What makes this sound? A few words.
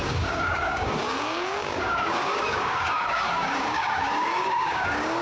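car drifting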